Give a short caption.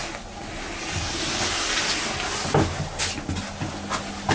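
Scattered knocks, clicks and rustling.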